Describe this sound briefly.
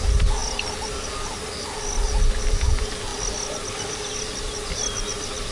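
Insects chirping and buzzing: quick repeated high chirps over a steady hum.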